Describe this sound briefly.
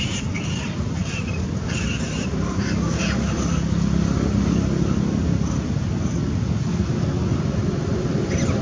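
Steady low outdoor background rumble.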